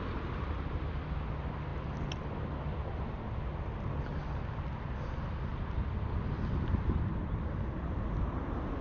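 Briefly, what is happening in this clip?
Steady rumble of road traffic crossing a road bridge, with low engine tones early on, mixed with wind on the microphone.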